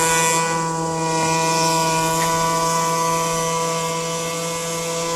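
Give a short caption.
Radio-controlled model airboat's small engine and air propeller running at a steady high speed, a continuous buzzing drone.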